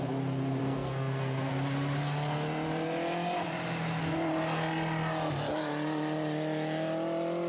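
Competition car's engine pulling hard uphill, its note climbing steadily, breaking briefly about halfway through as it changes gear, then climbing again.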